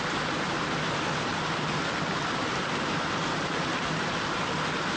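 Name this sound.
stream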